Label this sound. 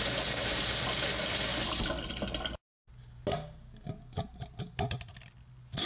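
water tap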